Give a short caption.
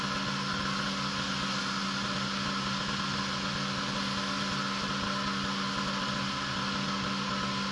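Pressure washer's petrol engine running steadily at constant speed.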